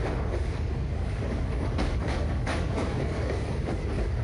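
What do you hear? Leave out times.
Z scale model freight train rolling past.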